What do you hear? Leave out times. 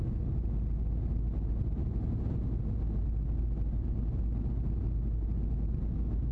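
Steady cabin noise of a Boeing 747 in flight, heard inside the cabin from a window seat over the wing: a constant low rumble of the jet engines and the airflow past the fuselage.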